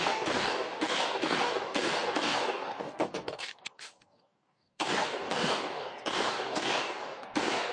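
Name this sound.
pistol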